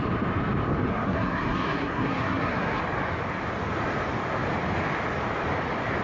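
LNER Azuma (Class 801) electric multiple unit running past at speed: a steady rush of wheels on the rails and air noise. A thin high tone sounds in the first second or so and then fades.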